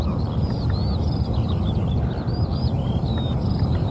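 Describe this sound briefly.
Many birds chirping and calling together, short high notes overlapping one another over a steady low background noise.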